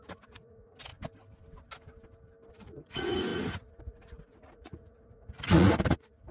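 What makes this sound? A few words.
impact driver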